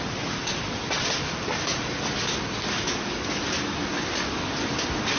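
Footsteps on a concrete alley floor at an even walking pace, a short tap a little under twice a second, over a steady background hum.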